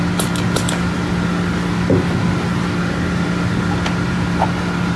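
Handling of 3D-printed plastic cowl parts: a few light clicks in the first second and a soft knock about two seconds in, over a steady background hum.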